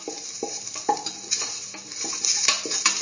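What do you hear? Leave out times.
Sliced onion, shallots and tomato frying in oil in a metal pan, with a steady sizzle, while a spatula stirs them and scrapes and clicks against the pan many times.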